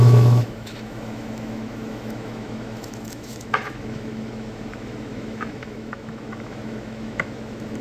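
Drill press running, its twist bit boring through the wooden tray edge, stopping abruptly about half a second in. A quieter steady hum follows, with a few small clicks as screws are driven by hand with a screwdriver.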